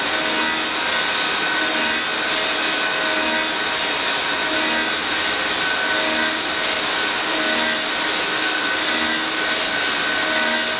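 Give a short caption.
Elio Valeri 4M/65E copy lathe running, working wooden blanks.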